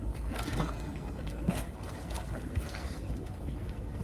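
Lake water sloshing and trickling as a giant Mekong catfish is held and turned by hand in waist-deep water, with a few small irregular splashes over a steady low rumble.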